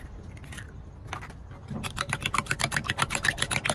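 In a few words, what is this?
spoon and bowl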